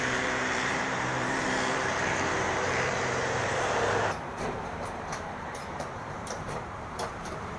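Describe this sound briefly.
Electric metro train's traction motor whine gliding up and down in pitch in repeated sweeps as it pulls out of the station.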